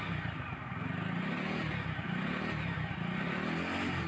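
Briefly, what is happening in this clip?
A Euro Rapido motorcycle's small single-cylinder engine, a Smash clone, revved up and down several times. The revving tests the newly fitted full-wave charging, which is charging: the battery voltage rises to about 14.5 V with the revs.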